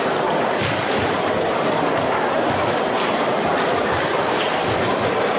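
Steady, dense clatter of many plastic sport-stacking cups being stacked and unstacked at once across a sports hall.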